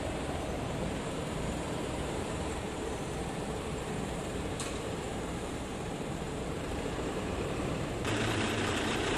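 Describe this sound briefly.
Road traffic at a city intersection, vehicles running steadily.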